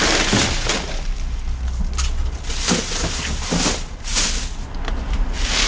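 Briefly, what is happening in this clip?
Plastic bags, paper and packaged goods rustling and crinkling in irregular bursts as hands rummage through trash in a metal dumpster, with a few sharp clicks and a low rumble underneath.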